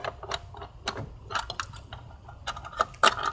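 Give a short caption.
Irregular metallic clicks and clinks of bolts and hand tools as intake manifold bolts are started into the cylinder head of a VW/Audi 2.0T TSI engine.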